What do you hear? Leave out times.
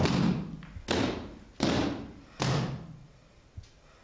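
A series of about twenty heavy thuds at an irregular pace, each a sharp hit that trails quickly downward in pitch.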